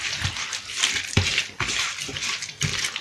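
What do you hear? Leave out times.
Raw, oil-slicked boneless leg of lamb being handled, folded and rolled by hand on a countertop: wet squishing and slapping of meat with small knocks.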